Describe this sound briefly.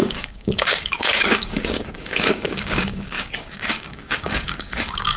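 Pani puri being eaten close to the microphone: hollow fried puris filled with spiced water crunch as each is bitten whole, with wet chewing in between.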